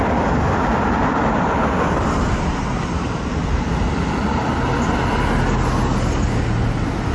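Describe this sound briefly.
Street traffic.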